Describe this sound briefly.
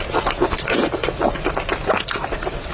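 Close-miked mukbang eating: chewing and biting with a dense, irregular run of wet clicks, smacks and crunches, and now and then a scrape. A low, steady hum runs underneath.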